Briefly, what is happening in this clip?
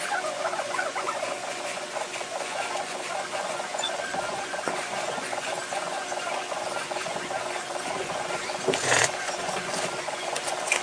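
Wool dauber rubbing black leather dye over a leather knife sheath.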